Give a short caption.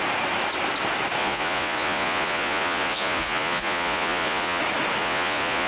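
Newborn baby monkey giving short, high-pitched squeaky whimpers over a steady hiss.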